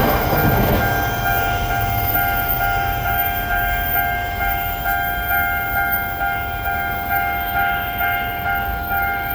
Xinxing Rd., 新竹縣新豐鄉 - the railway level road
In the railway level road, Traffic sound, Train traveling through
Zoom H2n MS+XY